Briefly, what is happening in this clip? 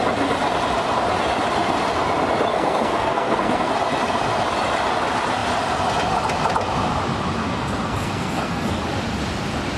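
Regional passenger train, a push-pull set led by its driving trailer, running through the station at speed without stopping.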